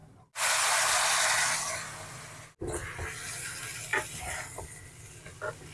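Water splashed into a hot frying pan of masala and peas: a sudden loud sizzling hiss about half a second in that fades over about two seconds. After that comes a quieter steady sizzle with a few knocks of a wooden spatula stirring fried cauliflower and peas in the pan.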